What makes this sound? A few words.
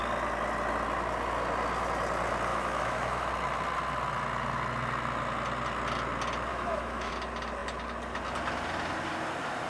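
tractor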